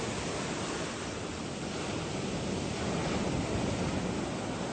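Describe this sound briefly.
Sea surf breaking and washing up the shallows of a sandy beach, a loud rushing noise that surges and eases as each wave comes in.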